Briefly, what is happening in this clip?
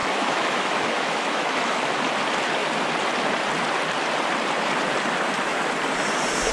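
Small creek running steadily over riffles, an even rushing of water.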